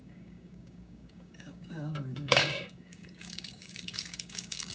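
Crinkling and rustling of a ration chocolate bar's wrapper as it is opened, starting about three and a half seconds in, after a single short knock.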